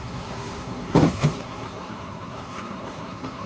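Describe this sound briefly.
Rotary tumbler's motor humming steadily while its barrel is handled: scattered knocks and sharp clinks of metal.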